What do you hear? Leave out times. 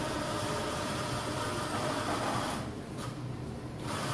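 Lely Astronaut robotic milking unit running as its arm moves in under the cow to attach the teat cups: a steady mechanical hum and hiss.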